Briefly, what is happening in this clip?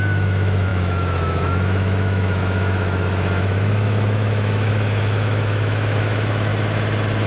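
Massey Ferguson 6499 tractor's diesel engine running hard and steady under heavy load while it drags the weight sled.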